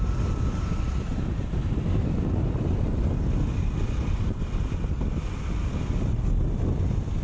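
Steady wind noise rumbling on the microphone of a moving motorcycle, with its engine running underneath.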